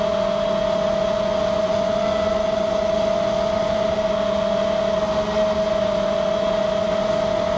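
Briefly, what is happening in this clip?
Diatone 225 FPV racing drone's motors and propellers whining steadily, the pitch wavering slightly with throttle.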